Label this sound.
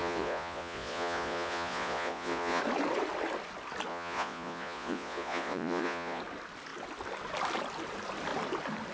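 waves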